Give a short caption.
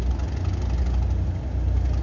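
Diesel locomotive's engine running with a heavy, steady low rumble as it draws slowly past at close range hauling coaches.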